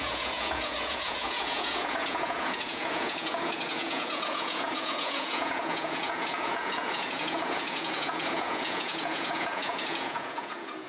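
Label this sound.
tractor engine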